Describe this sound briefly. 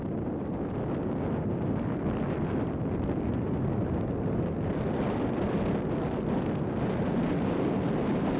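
Wind rushing over the microphone aboard a sailing yacht under way.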